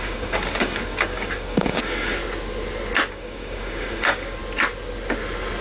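Argos Value dehumidifier running with a steady fan hum, overlaid by about seven sharp, irregular clicks and knocks.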